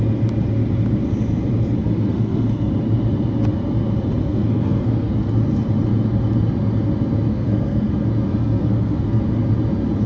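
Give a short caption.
Boeing 767-400 jet engines and airflow heard inside the passenger cabin as a loud, steady rumble with faint steady whining tones above it.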